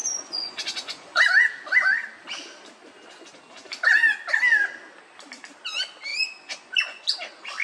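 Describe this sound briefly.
Male superb lyrebird singing in its tail display: a rapid, varied string of mimicked calls.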